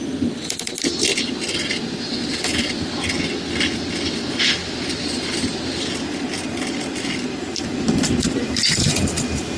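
Bicycle rolling along city pavement: a steady rumble of tyres and wind, with sharp metallic rattles as the bike jolts over bumps, a quick cluster of clicks about half a second in and more near the end.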